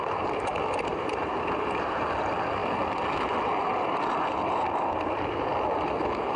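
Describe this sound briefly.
Model train coach wheels and locomotive running along the track in a steady rumble, heard from on board. The rumble eases as the train slows.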